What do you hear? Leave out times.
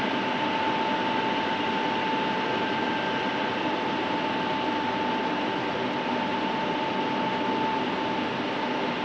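Steady din of a transmitter building's running plant, its cooling blowers and electrical equipment, with a steady tone held above the noise.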